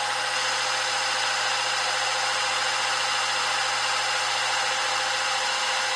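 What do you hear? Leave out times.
Milling machine spindle running steadily as it drills a small hole in an aluminium bar, with a low hum and a steady whine.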